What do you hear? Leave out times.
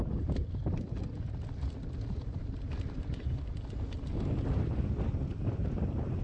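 Wind buffeting a GoPro action camera's microphone at riding speed, with many short knocks and rattles from a mountain bike rolling over the trail.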